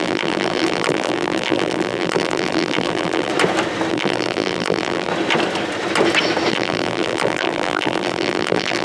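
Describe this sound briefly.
Freight train's tank cars and covered hoppers rolling past, their wheels clicking over rail joints in a quick, steady rhythm, with a steady hum beneath.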